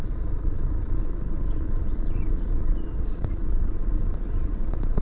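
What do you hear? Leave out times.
Pickup truck engine running steadily.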